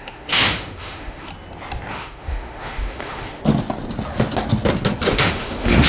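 Boston terrier playing with a rope toy on bedding: scattered rustles, soft knocks and mouthing noises that grow busier in the second half, with one sharp noise under half a second in.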